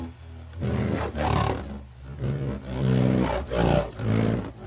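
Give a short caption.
A Beyblade Burst top spinning on a plastic stadium floor gives a faint, steady low hum with a few light clicks.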